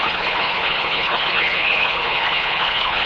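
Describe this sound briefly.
Steady outdoor field ambience.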